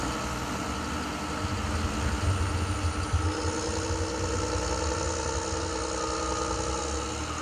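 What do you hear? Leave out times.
Radio-controlled model Liebherr L574 wheel loader running as it works snow, its engine-like drone rising and holding as it drives and lifts.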